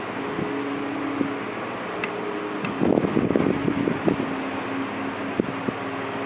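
A steady mechanical hum with a hiss, like a fan or ventilation unit, with a few bursts of wind on the microphone about two and a half to four seconds in.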